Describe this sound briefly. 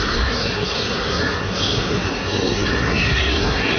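Small birds chirping outside an open window, with short high calls scattered throughout over a faint steady background.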